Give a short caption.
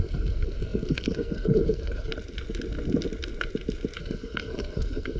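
Water gurgling and sloshing, with many scattered small clicks over a continuous low rumble.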